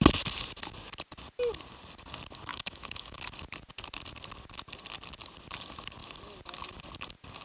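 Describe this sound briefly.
Typhoon wind and rain hitting a phone's microphone, heard as a faint, crackling patter that keeps cutting in and out.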